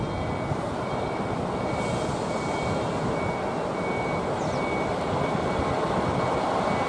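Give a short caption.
Tobu 8000-series electric train cars rolling past on the rails: a steady wheel-on-rail rumble and hiss with a faint on-off high tone. The 8160F set is out of service with a fault and is being moved dead, coupled to an 800-series set, for scrapping.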